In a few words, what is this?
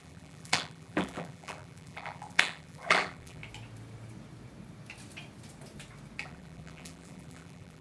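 rain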